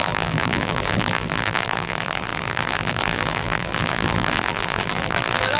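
Dense, irregular patter and splashing on a wet outdoor football court as players run and kick the ball.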